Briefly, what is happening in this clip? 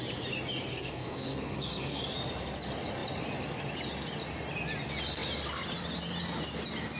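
Wild birdsong: many small birds chirping and calling over a steady outdoor hiss.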